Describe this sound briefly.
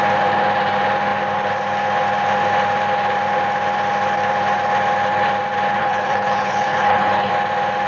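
A steady mechanical hum with a constant high whine over lower tones, unchanging throughout.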